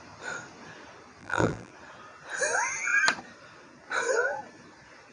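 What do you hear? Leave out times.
A person's short gasping, strained vocal sounds, coming in separate breaths with pauses between, some rising and some falling in pitch.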